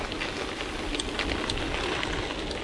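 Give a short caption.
Gravel bike tyres rolling over a dry gravel track: a steady crunch with a dense crackle of small stones ticking under the wheels, over a low rumble of wind on the microphone.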